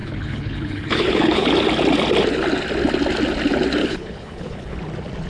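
Water churning and splashing in the prop wash of a 55 lb thrust electric trolling motor pushing a canoe. The splashing gets louder about a second in and drops back about four seconds in.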